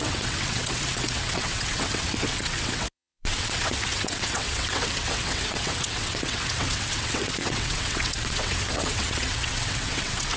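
Steady rain falling, a constant hiss with separate drops landing close by. About three seconds in, the sound cuts out to silence for a moment and comes back with a sharp click.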